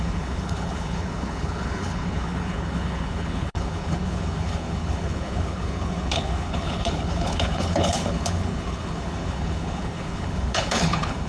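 Steady low background hum, broken by a few sharp clinks of a steel spoon and bowl against the cooking pot as fried chicken pieces are tipped into the gravy; the loudest clinks come about eight and eleven seconds in.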